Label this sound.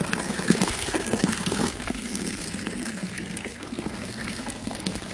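water pouring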